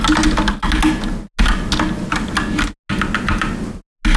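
Typing on a computer keyboard: quick clusters of key clicks broken by a few short pauses.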